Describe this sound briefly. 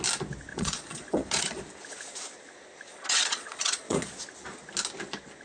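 Ratchet and socket working the bolts of a Kawasaki KZ650 front brake caliper: irregular metal clicks, scrapes and clinks of the tool against the caliper.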